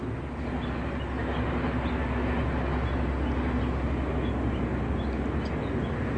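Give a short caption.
Distant JNR DE10 diesel-hydraulic locomotive's V12 engine drone, steady and low.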